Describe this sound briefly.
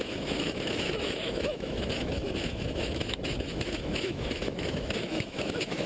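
Plastic belly sleds sliding fast down a snowy slope: a steady, loud rushing scrape of the sled bottoms over the snow, mixed with wind rushing over the moving camera's microphone.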